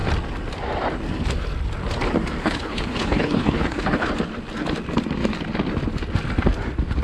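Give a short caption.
Wind rumbling on an action camera's microphone, with knobby tyres crunching over a dirt and root forest trail and the bike rattling, as a Specialized Kenevo e-mountain bike descends at speed.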